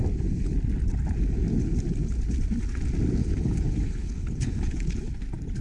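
Wind buffeting the ride camera's microphone during a mountain bike descent, a steady low rumble, with scattered light clicks and rattles over the trail.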